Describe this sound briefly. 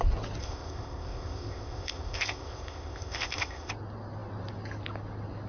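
Clicks and knocks right at a cat's collar-mounted camera as the cat moves.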